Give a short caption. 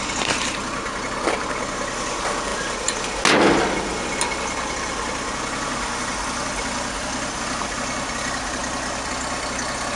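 A 1955 Chevrolet 3800 dump truck's engine idling steadily.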